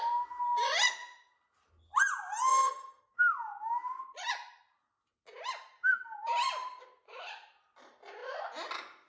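Blue-fronted amazon parrots calling loudly: a string of raspy squawks mixed with whistled notes that slide down and up, coming in several bursts with short pauses between. The calling is the heightened noise of amazons excited in the run-up to breeding season.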